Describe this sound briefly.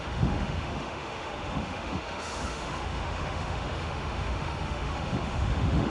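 A large coach bus's engine runs steadily as the bus rolls slowly across a gravel lot, turning as it goes.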